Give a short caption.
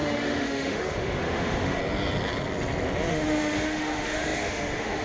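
Small two-stroke moped engine running hard in a race, its pitch rising and falling with the throttle.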